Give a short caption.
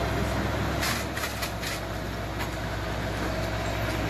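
Diesel engine of a wheeled scrap-handling excavator with a grab, running steadily under hydraulic load.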